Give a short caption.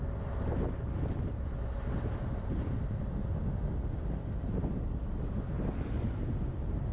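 Wind buffeting the microphone of a camera on a moving vehicle, over a steady low rumble of road and engine noise.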